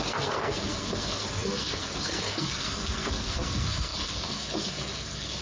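Pot of chicken wings in coconut milk with lemongrass simmering on the stove, a steady bubbling hiss. A brief louder sound about half a second in.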